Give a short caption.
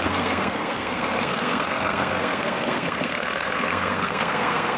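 Heavy off-road trial truck engine running and labouring as the truck crawls over rough ground.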